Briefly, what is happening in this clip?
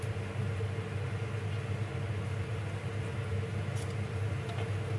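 Steady low hum under the sizzle of tomatoes cooking in a steel pan on a gas stove. A few sharp clicks come as tuna is scraped from a can into the pan with a wooden spoon.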